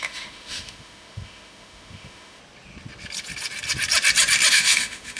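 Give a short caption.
A hand tool is worked back and forth on a plastic water pipe to trim it to length.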